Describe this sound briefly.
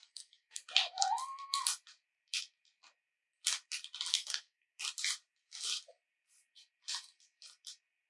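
Domestic cat meowing.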